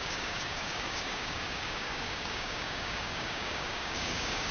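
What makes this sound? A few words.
tinder rustle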